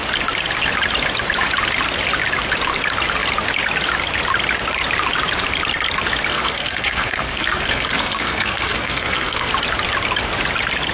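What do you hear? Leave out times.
Garden rock fountain trickling steadily, water splashing and dribbling over the stone in a constant patter of fine droplets.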